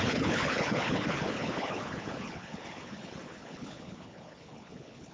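Ocean surf: a wave breaking and its whitewater rushing, a hiss of noise that swells in at the start, stays loud for about two seconds, then slowly fades.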